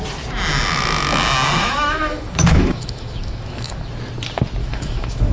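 A wooden front door creaks on its hinges for nearly two seconds, then shuts with a loud thud. A single sharper click follows about two seconds later.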